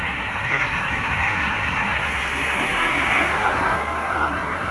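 A double-decker coach's diesel engine running as it drives past close by, over the steady rumble of highway traffic. The rumble thins somewhat about three and a half seconds in.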